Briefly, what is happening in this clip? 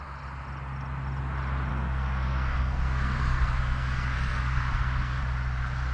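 A pickup truck driving past on a road.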